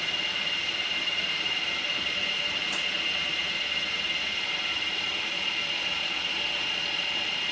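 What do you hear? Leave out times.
Small milling machine's wheel-cutting spindle running steadily at speed, with a constant high whine.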